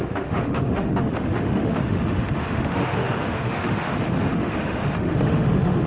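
Aerial fireworks display: a fast barrage of launches and bursts, sharp reports at about four or five a second at first, merging into a continuous rumble, with a cluster of louder bangs near the end.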